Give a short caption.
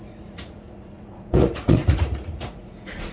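Kitchen clatter of dishes and utensils.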